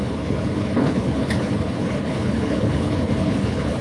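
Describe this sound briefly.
Indesit IDC8T3 condenser tumble dryer running, its motor humming steadily while the drum turns.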